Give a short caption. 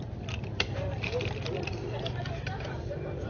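Scattered sharp clicks and clatter of oyster shells and cutlery on a plate over a steady low hum and faint background voices.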